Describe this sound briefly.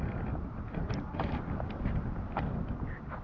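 Wind buffeting the camera's microphone outdoors.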